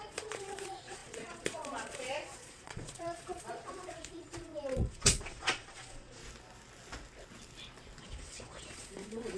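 A parcel being handled and opened: scattered small clicks and rustles, with one sharp knock about five seconds in, the loudest sound. A soft murmured voice runs under the first half.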